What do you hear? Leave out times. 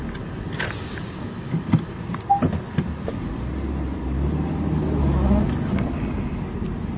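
Car driving, heard from inside the cabin: a steady low rumble of engine and tyres on the road.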